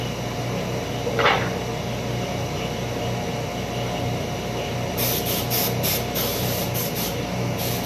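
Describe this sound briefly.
Woodshop machinery running with a steady hum.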